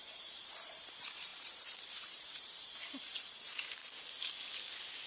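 Steady high-pitched drone of insects, with scattered faint clicks and rustles.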